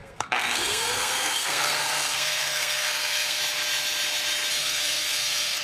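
Angle grinder with a cutoff wheel switched on about half a second in, its motor whine rising as it spins up, then cutting steadily into a pipe's root bevel to rip open the gap. Near the end it is switched off, and the whine falls as the wheel winds down.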